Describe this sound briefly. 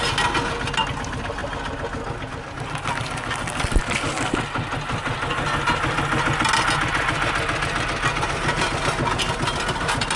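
A small tandem-drum road roller's engine running steadily while the steel drums roll over and crush small objects, giving a scatter of sharp cracks and crackling pops over the engine.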